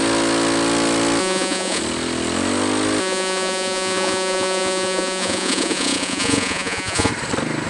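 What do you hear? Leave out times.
Turbocharged Predator 212 single-cylinder engine running under load on a water brake dyno, its revs rising and falling several times as the throttle is worked to see how it takes boost.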